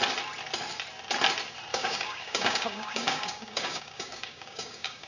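Plastic clattering and clicking from a Jumperoo baby jumper as the child bounces and handles the tray toys: a rapid, irregular run of sharp rattles and knocks.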